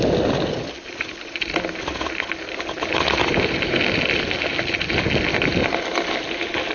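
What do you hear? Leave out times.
Riding a bicycle on a paved country road: steady wind on the microphone and tyre rumble, with scattered sharp rattling clicks from the bike.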